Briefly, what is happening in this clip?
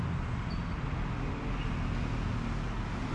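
Steady city road traffic from the streets below.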